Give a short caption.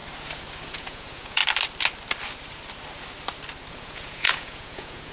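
A few sharp clicks or snaps over faint outdoor background.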